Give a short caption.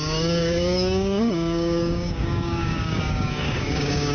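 Kawasaki KX85's 85 cc two-stroke single-cylinder engine, heard from on the bike, revving up through the gears and dropping back on and off the throttle, its pitch climbing and falling several times. Wind rushes over the microphone throughout.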